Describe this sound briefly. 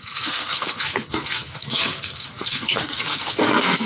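Small dog barking repeatedly in short, sharp barks.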